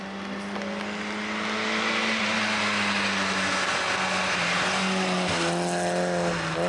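Citroën AX hillclimb race car driving up through a bend and past at full effort, its engine note swelling as it nears and loudest about five seconds in. In the second half the engine note breaks off and picks up again twice.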